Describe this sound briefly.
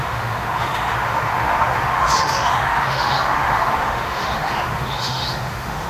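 Wild songbirds chirping in short, high, scattered calls over a steady rushing background that swells and fades, with a low steady hum underneath.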